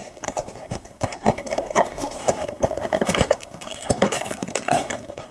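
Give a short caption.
A cardboard toy box with a clear plastic window tray being opened by hand: plastic crinkling with many irregular clicks and taps.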